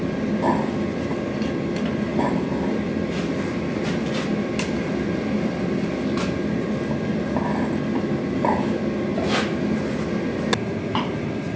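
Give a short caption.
Gas forge burner running with a steady roar, with scattered metallic clinks and taps as steel is handled at the forge mouth.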